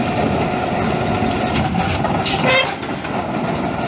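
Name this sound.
pile drilling rig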